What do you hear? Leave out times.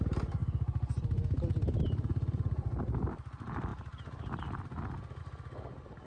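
Motorcycle engine running under way with a low, evenly pulsing rumble.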